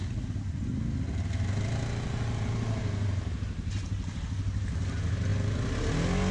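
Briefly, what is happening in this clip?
Polaris side-by-side UTV engine revving in repeated bursts, the pitch climbing and dropping several times as the machine churns through a deep, water-filled mud hole, with water and mud sloshing.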